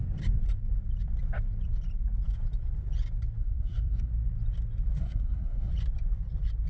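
Jeep's engine and running gear heard from inside the cab while driving slowly over a rough gravel trail: a steady low drone with scattered knocks and rattles. A revving engine is heard briefly at the start and is cut off sharply.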